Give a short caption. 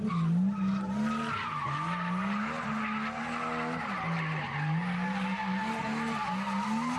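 Nissan Skyline R32 GTS-T's turbocharged straight-six revved hard, its pitch climbing and dropping again and again, while the spinning rear tyres squeal steadily in a smoky burnout.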